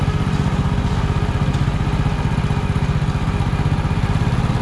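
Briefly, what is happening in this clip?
Motorbike engine running steadily while riding.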